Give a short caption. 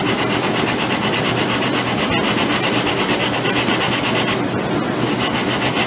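A hand-held sanding block rubbing a thin balsa wood sheet in quick, short back-and-forth strokes to thin it down, giving a steady scratchy rasp. It stops briefly a few times.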